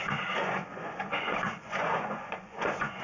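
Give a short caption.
Sewer inspection camera's push cable being fed and shoved down a drain line, giving an irregular clatter of scraping and knocking.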